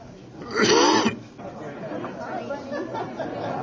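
Indistinct chatter of a crowd of people talking in a room, with one loud short vocal burst close to the microphone about a second in.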